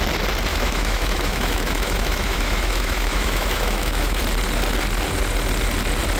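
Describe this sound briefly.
Tour helicopter in flight with its doors off: steady, loud rotor and engine noise mixed with wind rushing through the open cabin.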